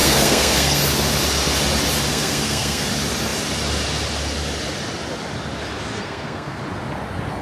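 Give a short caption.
Passenger train passing on the tracks.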